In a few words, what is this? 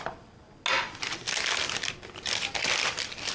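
plastic bag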